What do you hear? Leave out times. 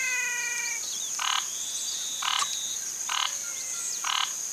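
Night frog chorus.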